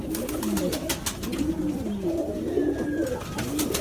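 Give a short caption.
A flock of domestic pigeons cooing, many low overlapping coos running on without a break.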